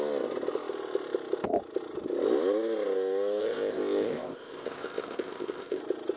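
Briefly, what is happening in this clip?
Dirt bike engine revving up and dropping back again and again at crawling speed on a rough trail.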